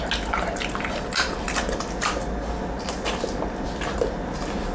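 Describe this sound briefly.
A dog eating raw food: irregular wet smacking, chewing and licking clicks, with pauses between bites.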